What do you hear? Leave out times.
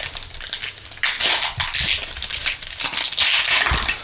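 Wrapper of a Panini Prizm basketball card pack crinkling and crackling as it is handled and torn open.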